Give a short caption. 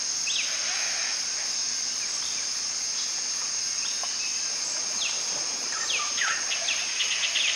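Rainforest ambience.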